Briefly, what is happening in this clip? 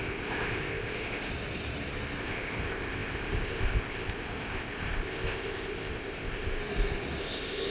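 Jet boat running at speed.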